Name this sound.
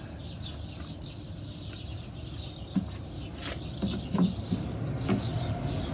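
outdoor ambience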